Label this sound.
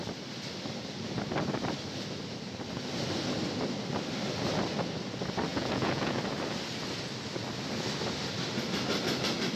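train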